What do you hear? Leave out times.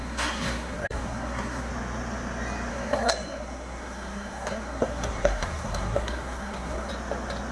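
Scattered metal clinks and knocks from a homemade gate latch of scrap steel pipe and square bar being worked by hand, over a steady low hum.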